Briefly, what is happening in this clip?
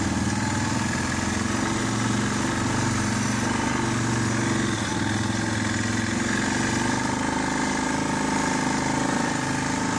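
2008 Arctic Cat 650 H1 4x4 ATV's single-cylinder four-stroke engine running under way, its pitch rising and falling a few times with the throttle.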